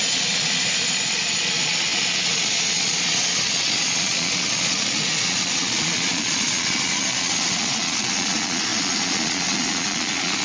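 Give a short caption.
Y2K turbine superbike's Rolls-Royce helicopter gas-turbine engine running, with a jet-like rush and a steady high whine.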